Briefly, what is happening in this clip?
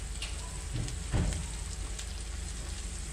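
Pork slices frying in oil in an aluminium wok, a steady sizzle.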